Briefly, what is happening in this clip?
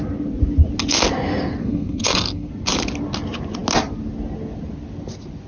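Jefferson nickels clicking and clinking against each other as a fingertip pushes and tips them over along a row, in irregular sharp clicks, sometimes several in quick succession.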